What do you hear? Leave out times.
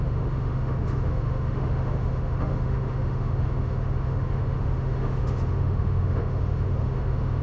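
Diesel semi truck idling, a steady low hum.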